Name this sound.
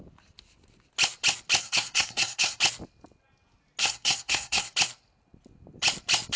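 airsoft gun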